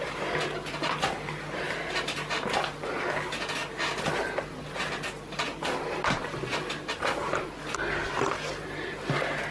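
Hands kneading a large mass of bread dough: irregular slaps, pats and soft squelches, with a steady low machine hum underneath.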